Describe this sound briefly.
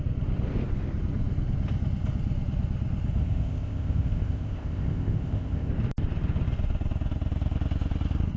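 2014 Harley-Davidson Dyna Fat Bob's V-twin engine running at road speed under wind rush.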